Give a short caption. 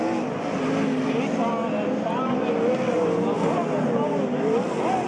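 Sprint car engines running on a dirt oval, a steady, continuous sound whose pitch wavers up and down as the car laps.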